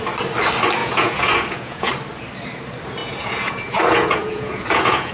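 A spatula stirring and scraping a thick masala paste in a metal kadai, with clinks of the spatula against the pan, and one louder scrape about four seconds in.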